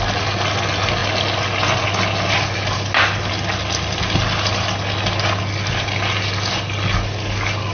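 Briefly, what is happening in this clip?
Raw beef slices sizzling in red curry sauce with Thai eggplants in a non-stick wok, stirred with a plastic spatula.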